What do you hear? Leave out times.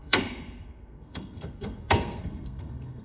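Metal clanking and knocking as a steel bolt is worked through a leaf spring eye's bushing and the frame hanger. There is a series of sharp knocks.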